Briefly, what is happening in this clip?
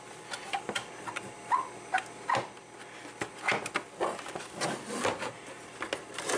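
Plastic shell of an iPulse jukebox being handled and pressed back together during reassembly: irregular clicks, knocks and scrapes of hard plastic parts.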